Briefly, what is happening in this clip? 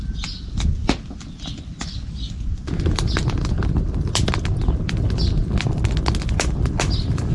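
Outdoor ambience: small birds chirping, with scattered sharp clicks and taps and a low rumble underneath.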